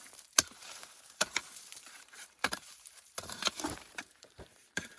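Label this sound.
pickaxe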